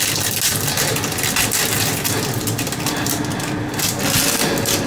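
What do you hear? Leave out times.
Trading cards being thumbed through by hand and set down on stacks on a desk: a fast, uneven run of light clicks and snaps.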